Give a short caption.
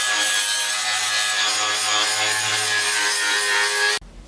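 Angle grinder running with its wheel pressed against a rusty steel knife blade, stripping the rust: a loud abrasive hiss over the motor's hum, whose pitch wavers as the wheel is pressed and eased.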